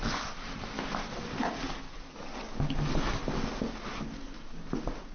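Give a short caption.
Navy cotton drawstring trousers rustling and scratching as they are handled and rubbed right against the microphone, in irregular scrapes and small clicks.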